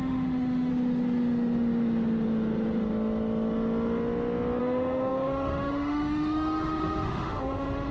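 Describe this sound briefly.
BMW S1000RR inline-four sports-bike engine at track speed, heard from onboard over steady wind rush. The engine note rises and falls with the throttle through corners and gear changes.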